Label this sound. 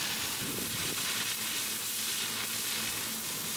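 cutting torch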